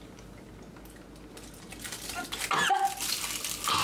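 Shiny plastic wrappers on Pan Pasand hard candies crinkling and crackling as they are picked and bitten open. The crinkling starts about one and a half seconds in, after a quiet start, and grows busier toward the end.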